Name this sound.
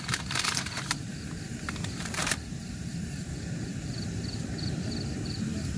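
plastic wrapper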